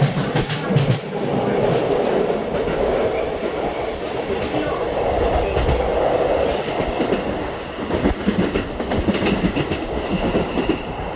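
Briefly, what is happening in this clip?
Electric commuter train running along the line, heard from inside the carriage: a steady rumble of wheels on rail.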